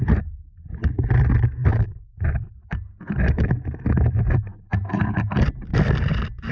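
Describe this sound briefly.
Camera pole knocking and scraping against the walls of a drilled dry-well borehole as it is lowered, with repeated sharp knocks, low rumbling handling noise, and stretches of steadier scraping.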